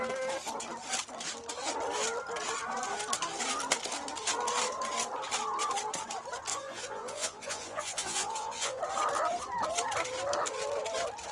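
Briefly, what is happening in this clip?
A flock of laying hens clucking, many calls overlapping, with frequent sharp clicks and taps throughout.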